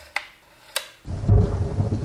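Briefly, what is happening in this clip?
Red View-Master's lever being pressed and released to advance the picture reel.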